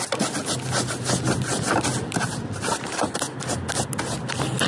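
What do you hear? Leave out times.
Stiff-bristled hand brush scrubbing grit and old mortar off lead step flashing and brickwork.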